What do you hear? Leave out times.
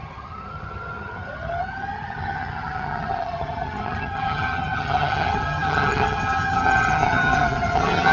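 Fire apparatus sirens: one winds slowly down as it moves away.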